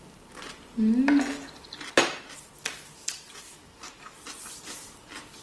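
Crunchy chewing of a mouthful of fresh salad of cucumber and lettuce, with many small crackling crunches. A short hummed "mm" comes half a second in, and one sharp click comes just under two seconds in.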